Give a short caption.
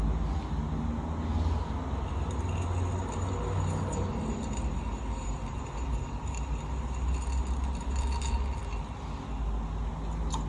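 Glass test tube handled while being warmed over a spirit lamp: a faint low rumble.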